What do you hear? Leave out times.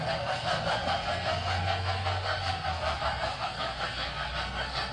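O gauge model steam train (Walter E. Disney locomotive with passenger cars) running along the track: a steady clatter with a quick, even rhythm.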